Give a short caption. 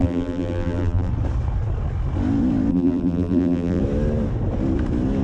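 Fuel-injected single-cylinder two-stroke engine of a KTM 300 XC-W TPI dirt bike under way on a trail, revving up and down: its pitch climbs again and again with each burst of throttle.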